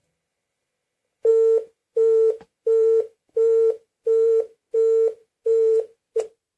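Telephone busy tone heard through a Sanyo AD400 landline's speakerphone: seven short, even beeps of one steady pitch, about one and a half a second, starting a little under one and a half seconds in, with an eighth beep cut short as the speakerphone button is pressed.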